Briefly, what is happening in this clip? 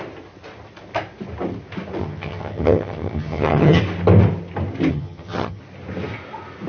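Kitchen handling clatter: irregular knocks and bumps as a glass bottle and drinking glass are picked up and set down.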